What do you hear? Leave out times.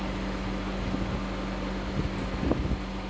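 Steady low background hum.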